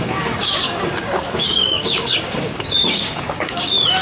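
Chickens calling nearby: short, high, falling calls about once a second. Under them come scattered small clicks and smacks of eating rice by hand.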